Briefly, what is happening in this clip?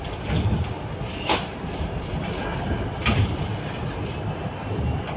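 Steady low rumble of the small boat's diesel engine, swelling and easing unevenly.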